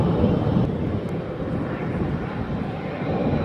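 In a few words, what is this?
jet aircraft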